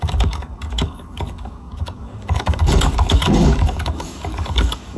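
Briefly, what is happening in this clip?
Typing on a mechanical keyboard: runs of key clicks in bursts with short pauses.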